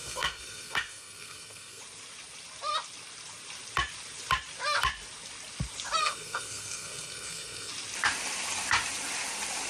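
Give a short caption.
Wooden mallet striking a chisel that cuts into wood: sharp knocks in quick runs of two to five.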